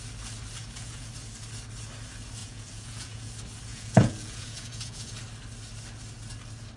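Folded paper towel rubbing oil over a metal pizza pan, a soft rustling scrub, over a steady low hum. One sharp knock about four seconds in.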